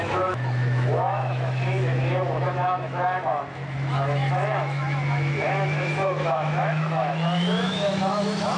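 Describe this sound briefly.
Pro Stock pulling tractor's turbocharged diesel engine in a modified John Deere, revving up and pulling hard under load. The turbocharger's whine climbs steeply in pitch as it spools.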